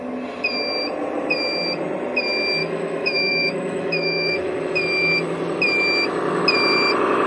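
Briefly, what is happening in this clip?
Sound module of an RC Iveco Trakker 6x4 tipper truck: a simulated diesel engine running, swelling mid-way.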